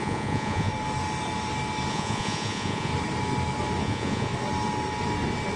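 Ilyushin Il-76 cargo jet's four turbofan engines running as it taxis: a steady high whine over an even rush.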